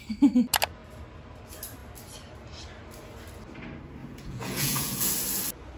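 Shower running: water spraying hard for about a second, then stopping suddenly. Near the start there is a brief cluster of sharp clicks and a short pitched sound, which is the loudest moment.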